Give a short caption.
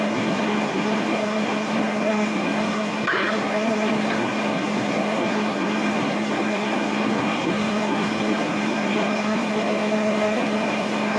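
A steady mechanical hum with a clear pitched tone and its overtones.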